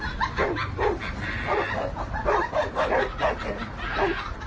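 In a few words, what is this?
dog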